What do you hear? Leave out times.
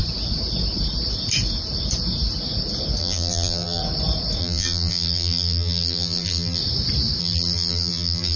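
Crickets chirring in a steady, faint, high pulsing trill, with a few sharp clicks over it.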